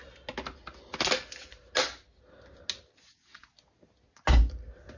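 Hard plastic clicks and knocks of a Parkside 20 V cordless drill-driver having its battery pack taken off and a 4 Ah pack clicked into place, with a heavier knock about four seconds in as the drill is set down.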